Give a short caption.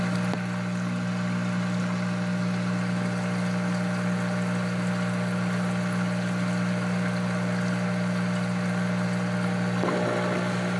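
Aquarium sump running.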